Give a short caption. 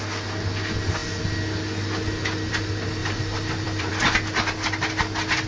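Groomer's pet dryer blowing with a steady motor hum and a hiss of rushing air.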